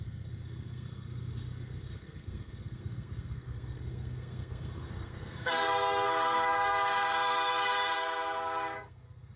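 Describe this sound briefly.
RCP&E diesel freight locomotives approach with a steady low engine rumble.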